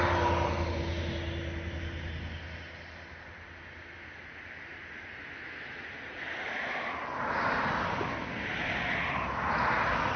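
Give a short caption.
Road traffic: the hiss of passing car tyres swelling and fading over and over.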